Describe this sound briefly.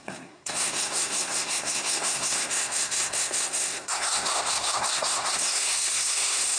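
Toothbrush scrubbing a plastic fan blade in a dish of soapy water.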